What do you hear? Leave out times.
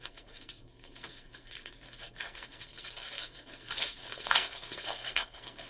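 Foil wrapper of a Triple Threads baseball card pack crinkling and tearing as it is pulled open by hand.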